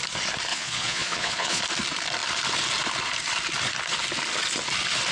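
Dry high-strength concrete mix pouring from a cut paper bag into a post hole: a steady gritty hiss with paper crinkling and a few light clicks. It cuts off suddenly near the end.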